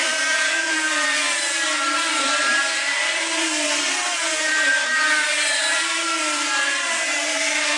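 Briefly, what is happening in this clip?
Five control-line combat model planes with small diesel engines running together, several engine tones layered into one continuous buzz.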